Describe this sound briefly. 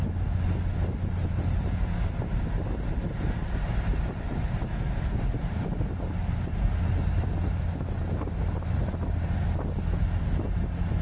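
KTTA Cummins diesel in a Peterbilt 359 running steadily at highway speed, heard from inside the cab: a loud, even, deep engine drone over a haze of road and wind noise.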